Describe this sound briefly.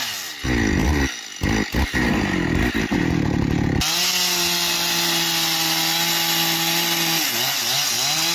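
Husqvarna two-stroke chainsaw cutting into a large wooden slab at high revs.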